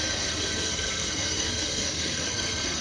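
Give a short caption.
Vertical CNC wheel lathe turning a car wheel while its tool cuts across the wheel face: a steady machine hum with a thin, steady high-pitched whine over it.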